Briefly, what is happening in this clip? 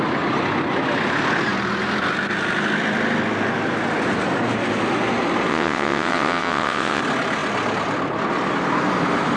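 Street traffic with buses driving past: a steady mix of engine and tyre noise.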